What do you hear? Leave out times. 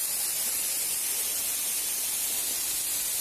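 Steady, loud rush of falling water, a continuous hiss with no breaks.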